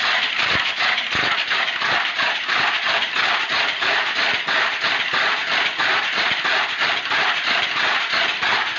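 Tamiya mini 4WD car with a tuned ('dinamo setan') motor running fast along a plastic track: a steady high-speed motor whir mixed with a rapid, regular clatter of the rollers and wheels against the track walls and joints.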